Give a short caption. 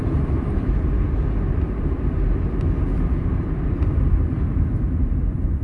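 Car driving along a road, heard from inside the cabin: a steady low rumble of engine and tyres.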